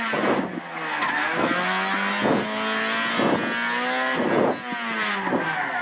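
Rally-prepared Honda Jazz engine heard from inside the cabin, revving hard with its note climbing and dropping back about once a second as the car is driven flat out through tight turns on asphalt.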